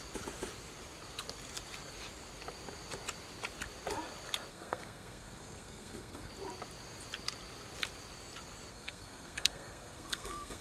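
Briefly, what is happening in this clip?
Steady high-pitched insect buzzing.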